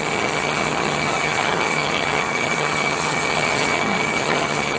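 Heavy diesel engine running steadily, with a constant high-pitched whine over it and a few faint clicks.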